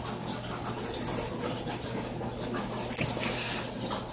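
Steady low hum and faint water wash of running aquarium equipment, with a single sharp click a little over three seconds in.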